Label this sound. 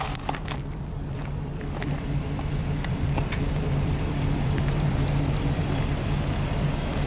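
car engine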